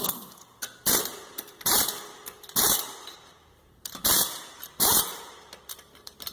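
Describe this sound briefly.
Impact wrench driving lug nuts through a torque stick: several short blips.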